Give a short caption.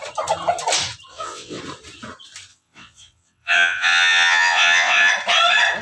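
Roosters from a pelung–bangkok–ketawa cross flock crowing.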